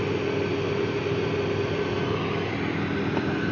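A steady machine hum with a constant low drone and even background noise.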